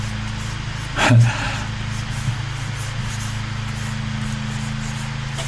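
Stylus lightly scratching and tapping on a drawing tablet while sketching, faint over a low steady hum. About a second in there is a brief vocal noise from the person drawing, the loudest sound.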